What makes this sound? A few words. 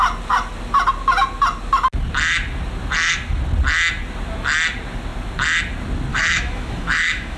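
birds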